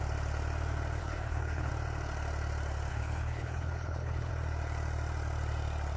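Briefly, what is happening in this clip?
Ghazi tractor's diesel engine running steadily under load while pulling a disk harrow through soil, with some clatter from the harrow.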